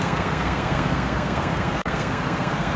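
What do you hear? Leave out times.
Steady rushing background noise.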